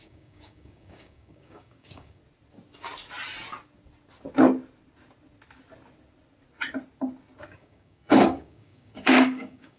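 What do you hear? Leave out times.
Hart plastic folding workbench being collapsed: scattered plastic clicks and knocks as its frame and metal legs fold.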